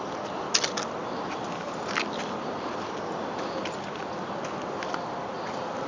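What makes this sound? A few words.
outdoor ambience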